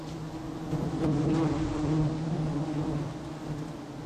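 A swarm of wild honey bees buzzing around their open comb as it is being harvested: a steady, low hum that grows louder from about a second in and eases off again.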